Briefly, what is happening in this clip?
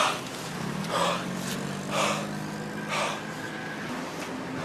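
A person breathing hard close to the microphone.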